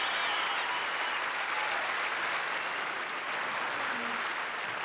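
Large audience applauding steadily, easing off slightly toward the end.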